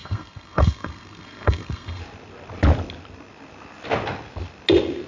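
A handful of sharp knocks and thumps, five or six spread over a few seconds, from the microphones and recorders on the table being handled and bumped.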